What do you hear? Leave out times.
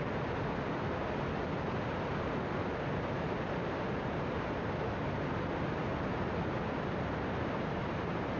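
Water pouring steadily over the stepped stone sills and gates of the old Erie Canal locks: a constant, even rushing with no pauses.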